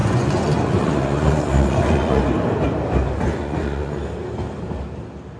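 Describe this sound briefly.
Class 1500 "Ventotto" tram approaching and passing close by, its running noise on the rails building to a peak and fading away, with clicks from the wheels over the track.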